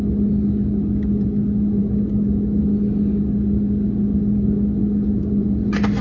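Steady low hum with low room noise, unchanging throughout. Faint light rustling near the end as the spice jar is handled.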